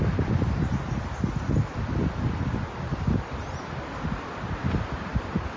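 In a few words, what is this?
wind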